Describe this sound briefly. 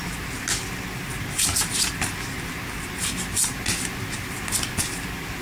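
Paper flashcards being flicked over one by one from a handheld stack.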